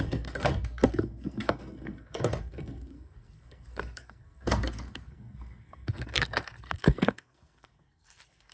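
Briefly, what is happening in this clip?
Handling noise: irregular thumps, knocks and rubbing as things are moved about by hand.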